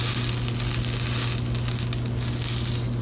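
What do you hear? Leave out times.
Omelet sizzling quietly in a nonstick frying pan on low heat, with occasional light clicks and scrapes from a silicone spatula and fork as it is rolled. A steady low hum runs underneath.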